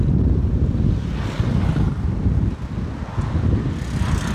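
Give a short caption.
Road noise from a moving vehicle in city traffic, with wind buffeting the microphone as a heavy low rumble.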